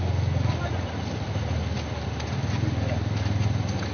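A low, steady engine rumble, swelling slightly about half a second in and again near the end, with faint voices in the background.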